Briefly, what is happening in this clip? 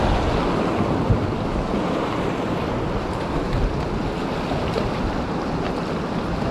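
Wind buffeting the microphone over the steady rush of fast-running inlet water churning around the pier pilings.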